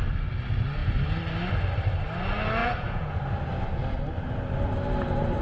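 Snowmobile engines revving, the pitch rising and falling with the throttle, with a sharp climb about halfway through and then a steadier note near the end.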